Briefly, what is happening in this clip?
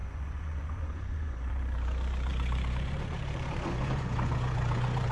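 Pickup truck's engine running as it drives slowly along a dirt track.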